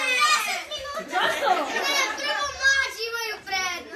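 A roomful of children's voices talking and calling out over one another, high and overlapping, with no single clear speaker.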